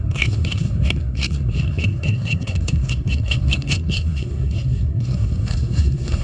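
A small pocket knife's blade scraping and digging into dry, crusted soil in quick repeated scratching strokes, several a second, over a steady low rumble. The soil is dry and hard after a long drought.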